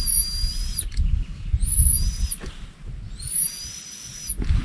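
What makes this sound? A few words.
predator call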